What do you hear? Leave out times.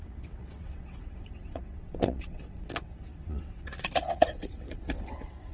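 Scattered light clinks and clicks of eating from an insulated food jar.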